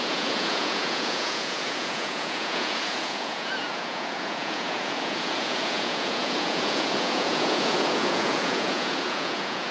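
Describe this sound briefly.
Ocean surf breaking and washing onto a beach, a steady rush that swells and eases as each wave comes in.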